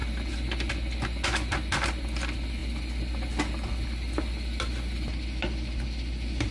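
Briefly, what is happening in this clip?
Wooden spoon stirring vegetable curry in a nonstick frying pan, with scattered clicks and scrapes of the spoon against the pan over a simmer.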